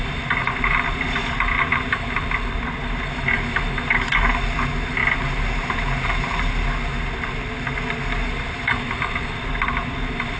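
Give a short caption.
Wind rushing over the microphone of a camera mounted on a hang glider's wing in flight: a steady roar of airflow with frequent short crackles of buffeting.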